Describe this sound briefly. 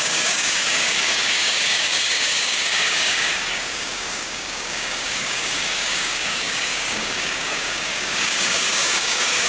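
Steam locomotive letting off steam.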